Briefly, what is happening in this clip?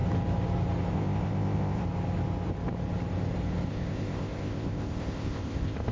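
Doral runabout's motor running steadily at cruising speed, a low even engine drone under the rush of wind on the microphone and water against the hull.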